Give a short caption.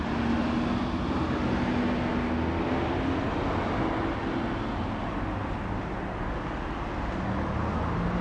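Road traffic passing close by: cars swell and fade as they go past.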